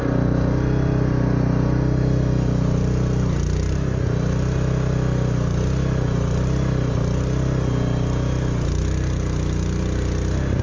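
Portable bandsaw mill's small gasoline engine running steadily at a constant speed.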